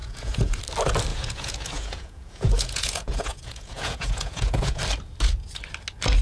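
Handling noise from unpacking a cardboard box: a cloth play mat rustling, tissue paper crinkling and flat wooden toy pieces being picked up, with a couple of soft knocks.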